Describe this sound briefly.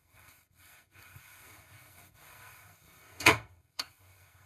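Cloth wiping a glossy countertop, a faint rubbing in strokes.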